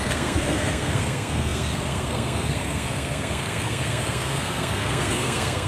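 Steady background noise: a low rumble with an even hiss over it, with no distinct events.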